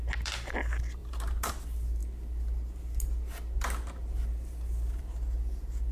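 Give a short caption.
Plastic keycaps being pulled off a mechanical keyboard with a keycap puller.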